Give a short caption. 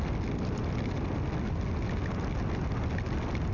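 Steady rush of wind and wet-road noise from a BMW G310GS motorcycle riding at speed through heavy rain, with the wind hitting the bike-mounted microphone.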